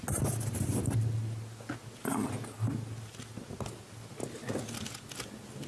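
Commotion close to table microphones: a burst of rustling and knocks in the first second, then scattered sharp knocks and shuffling as people move about the witness table. A low steady hum runs underneath.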